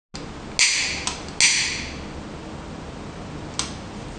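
A handheld lighter struck to light a tealight: two sharp clicks a little under a second apart, each with a short bright hiss of the spark, then a fainter click a few seconds in.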